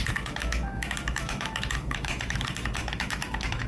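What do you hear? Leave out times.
Continuous typing on a Tofu65 mechanical keyboard fitted with Krytox-lubed Gateron Ink Black V2 linear switches, a polycarbonate plate and ePBT keycaps. The keystrokes come in a dense stream, broken by a few short pauses.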